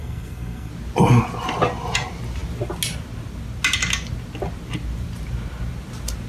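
Scattered light clicks and metallic knocks of a ratcheting torque wrench and socket being handled on connecting-rod cap bolts. The bolts are being loosened after torquing to spec so the bearing clearance can be checked. The loudest knock comes about a second in, and there is a quick run of ratchet clicks just after four seconds.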